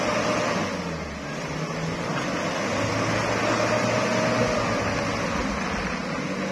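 Mitsubishi L300 pickup's engine running hard under heavy load while the truck is pushed up a slick, muddy slope, its pitch wavering slightly over a steady rushing noise.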